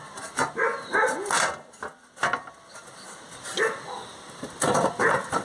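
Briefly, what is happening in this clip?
Sheet-metal mold panels knocking and clanking as a side piece is fitted onto its bolts by hand: a series of sharp, irregular knocks.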